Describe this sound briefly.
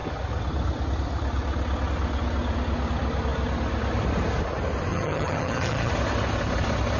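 Volvo VNL semi truck's diesel engine idling steadily.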